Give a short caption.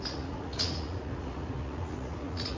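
Casino chips clicking against each other as they are stacked and counted by hand.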